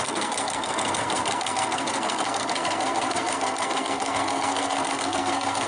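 Bernina B380 sewing machine stitching a blind hem with its #5 blind-stitch foot, running fast and steady: an even motor whir with rapid needle strokes.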